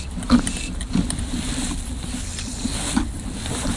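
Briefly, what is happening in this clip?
Irregular soft clicks and rustles of fly line being gathered by hand in a figure-of-eight retrieve, with hand and sleeve handling noise, over a low steady rumble.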